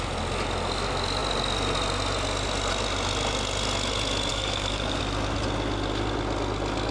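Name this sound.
vehicle engine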